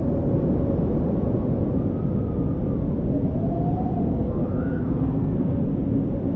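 Storm wind: a steady rushing roar of air with a whistling howl that rises and falls in pitch every second or two.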